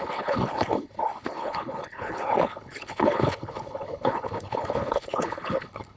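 Dry sticks and leaves in a brush pile rustling and crackling as a rabbit hound pushes and digs into it and a gloved hand pulls at the branches, with many small snaps and one sharper crack about two and a half seconds in.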